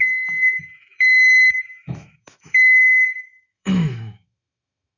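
John Deere skid steer's cab warning buzzer beeping three times at key-on, each beep about half a second and high-pitched, as the machine's display counts down its preheat before starting. A heavy thump comes just before the first beep and another shortly after the last.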